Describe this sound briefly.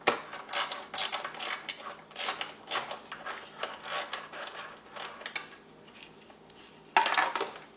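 Screwdriver turning screws out of an espresso machine's plastic housing.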